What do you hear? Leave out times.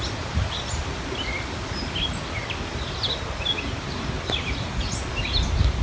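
Several birds chirping, short quick calls scattered throughout, over a steady low rumble.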